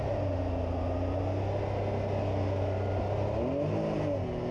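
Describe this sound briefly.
2022 Can-Am Maverick X3 XRC Turbo RR's turbocharged three-cylinder Rotax engine running under way, heard from inside the cab. The revs rise and fall several times as the throttle is worked.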